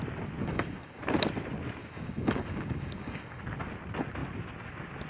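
Wind rumbling on the microphone on a dog sled run, with a few irregular swishing scrapes in snow, the loudest about a second in, and faint small ticks.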